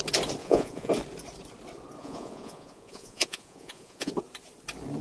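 Handling noise from a phone rubbing against clothing, with a few sharp clicks around the middle and a steady low hum starting near the end.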